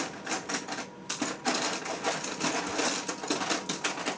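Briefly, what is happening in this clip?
Small plastic toy pieces clattering as a hand rummages through a storage bin: a dense, continuous run of small clicks.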